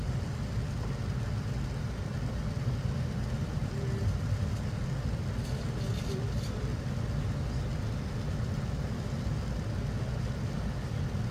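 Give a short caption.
Steady low rumble of engine and airflow noise inside the cabin of a Boeing 787-9 airliner in flight on its approach.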